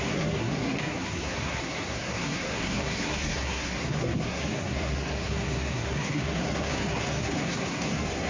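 Heavy rain pouring steadily, with a low rumble of thunder that sets in just after the start and swells briefly about halfway through.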